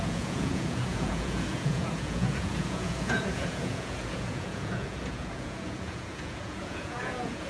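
Steady rushing noise of a water wheel driving a workshop's belt machinery, with people talking under it and a single click about three and a half seconds in. The noise eases slightly toward the end.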